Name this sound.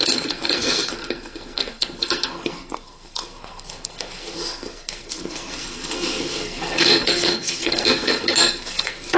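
tableware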